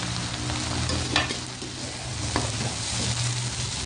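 Sweet zarda rice frying in hot oil and sugar in a metal pot, sizzling steadily while a metal spoon stirs it, with a few sharp scrapes and clicks of the spoon against the pot. The sound cuts off suddenly near the end.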